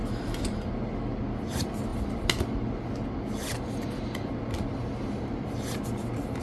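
Trading cards being slid one at a time off the front of a deck held in the hand: faint, short swishes and flicks about once a second, at uneven intervals, over a steady low hum.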